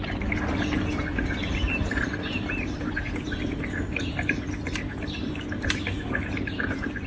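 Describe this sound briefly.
Water trickling and dripping steadily in a small tabletop decorative fountain, many quick plinks over a low steady hum.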